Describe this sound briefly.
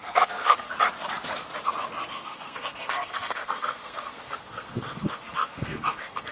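Two dogs, a Working Mastiff pup and a bull 'n terrier, panting in quick, rapid bursts of breath while running.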